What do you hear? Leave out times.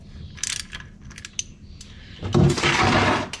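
Hand work on a tractor's spin-on oil filter: a cup-type filter wrench being fitted and turned to loosen the filter, giving scattered metal clicks, scrapes and knocks.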